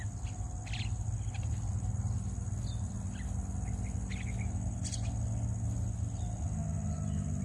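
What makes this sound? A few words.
insects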